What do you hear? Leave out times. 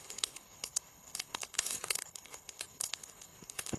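Small wood fire crackling.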